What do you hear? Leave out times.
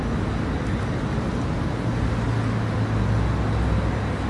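Steady low rumble of distant city traffic.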